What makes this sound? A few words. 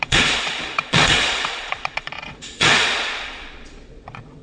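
rifle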